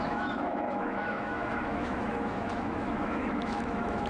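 Steady outdoor background rumble, with a few faint high chirps over it in the first second or so.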